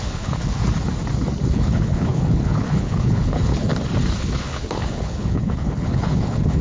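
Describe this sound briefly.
Wind buffeting the microphone during a downhill ski run, a low uneven rumble, with the faint hiss of skis sliding on groomed snow.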